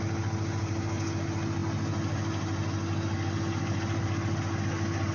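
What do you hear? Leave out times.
Laverda combine harvester running while harvesting wheat: a steady diesel engine drone with the hum and rattle of the threshing machinery.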